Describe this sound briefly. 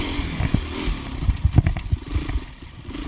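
A 2008 Husqvarna TXC 450's single-cylinder four-stroke engine is ridden hard off-road, revving up and falling back over and over as the throttle is worked. Frequent knocks and clatter come from the bike as it goes over the rough trail.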